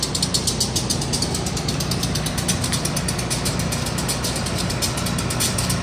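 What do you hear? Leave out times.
Diesel locomotive engine running steadily, a low, even rumble.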